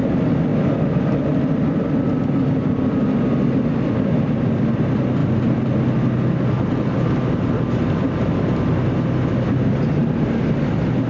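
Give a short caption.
Running sound heard aboard a JR Central KiHa 75 diesel railcar under way: the steady drone of its diesel engine and drive with wheel and rail noise.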